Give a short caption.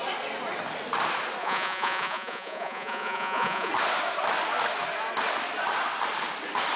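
Step routine on a gym floor: repeated foot stomps and cane taps, in uneven clusters, over continuous crowd chatter.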